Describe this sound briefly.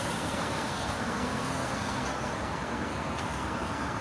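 Steady city street traffic noise: a continuous wash of passing vehicles.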